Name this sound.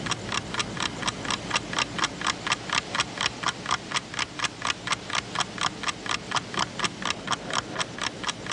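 clicking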